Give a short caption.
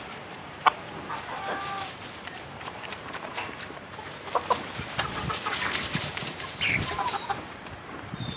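Domestic hens clucking.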